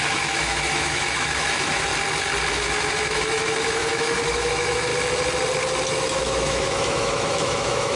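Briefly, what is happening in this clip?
Antec Kühler H2O 920 liquid-cooler pump running with the PC just switched on, a steady washing noise that is normal for this pump.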